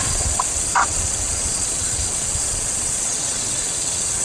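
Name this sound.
insects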